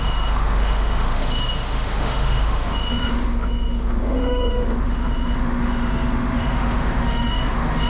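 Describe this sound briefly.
Reversing alarm of a Scania articulated lorry beeping in a steady, even rhythm as the lorry backs its trailer, over the low rumble of its diesel engine.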